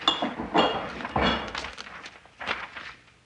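Small hard objects being handled: a few separate clinks and knocks, with a duller thud about halfway through.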